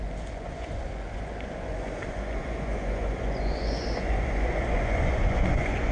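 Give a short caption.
Outdoor ambience.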